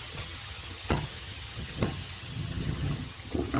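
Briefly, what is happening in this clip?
Vegetables frying in a frying pan on a gas hob, a steady sizzle, as a wooden spoon stirs them and knocks against the pan.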